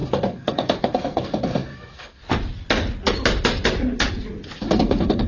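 A small hammer tapping rapidly on old glazed ceramic wall tiles, several light knocks a second. After a short pause about two seconds in, louder and more irregular knocks follow.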